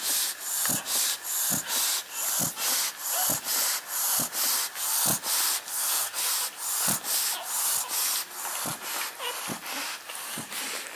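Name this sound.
dog breathing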